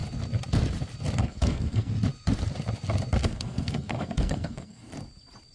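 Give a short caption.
Dried corn cobs knocking and clattering against one another as they are dropped by hand into a woven plastic sack, with the sack rustling; the knocks come thick and irregular.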